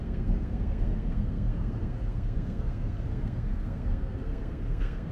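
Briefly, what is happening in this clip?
Steady low rumble of outdoor city ambience, with no distinct events standing out.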